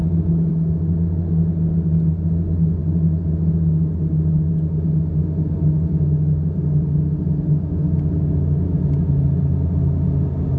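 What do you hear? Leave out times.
Cabin noise of an Embraer EMB 120 Brasilia's twin turboprop engines on short final: a steady propeller drone.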